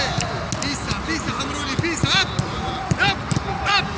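Footballs being kicked on a grass pitch: a string of irregular sharp thuds, the sharpest about three-quarters of a second in, with players' short shouts and calls across the training ground.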